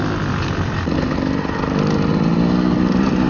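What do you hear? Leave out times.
Off-road vehicle engine running while being ridden, its pitch rising and falling again and again as the throttle opens and closes.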